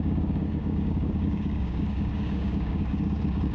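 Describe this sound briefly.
Harley-Davidson trike's V-twin engine running steadily on the move.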